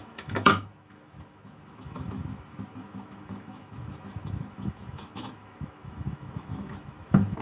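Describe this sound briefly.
An adjustable wrench clicking and knocking against a nut and the metal lamp base as the nut on the threaded stem is worked loose and removed. Irregular light metallic clicks with a few sharper clanks.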